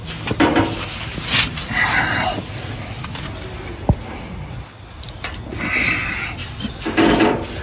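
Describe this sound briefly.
Scattered clunks, scrapes and a squeak of metal parts being worked as a small-block engine and transmission are eased into a car's engine bay.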